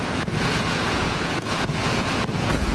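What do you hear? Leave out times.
Temple fireworks barrage (vedikettu): a dense, unbroken run of explosions that blur into one loud rumble, with many sharp cracks on top.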